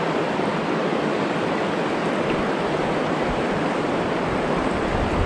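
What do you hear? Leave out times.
Steady rush of flowing river water, an even roar with no rhythm.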